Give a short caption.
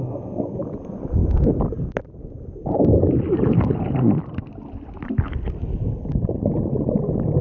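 Scuba regulator breathing heard underwater through the camera housing.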